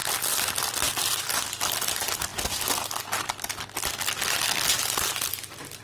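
Plastic packaging of diamond-painting drill bags crinkling and crackling as it is handled and worked open, a dense irregular run of crackles and small clicks that thins out near the end.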